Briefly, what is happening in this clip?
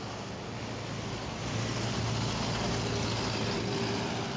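Street traffic: a motor vehicle approaches and passes close by.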